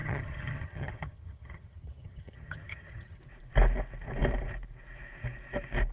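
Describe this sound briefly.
Muffled underwater water noise picked up inside a GoPro's waterproof housing as it is pushed on a pole along a shallow stream bed, with dull knocks and scrapes of the housing and pole against the bottom.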